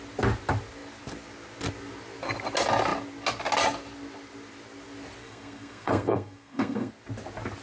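Kitchenware clattering: a wooden spoon knocking against a stainless steel saucepan during stirring, and a bowl set down on the countertop. The knocks come irregularly, a few sharp ones at a time, over a faint steady hum.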